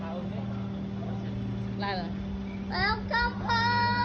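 A car engine idling steadily with a low hum. About two seconds in, and again from about three seconds in, a high-pitched voice calls out in long held notes that fall in pitch at the end.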